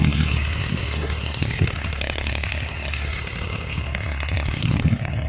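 Steady outdoor background: a constant low rumble with a broad hiss and faint distant voices, no single event standing out.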